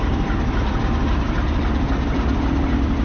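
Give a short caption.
Diesel locomotive engine running with a heavy, steady low rumble as it pulls a passenger train out of the station.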